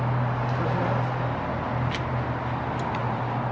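Steady street traffic noise with a constant low engine-like hum, and a couple of faint clicks a little after one and a half and two and a half seconds in.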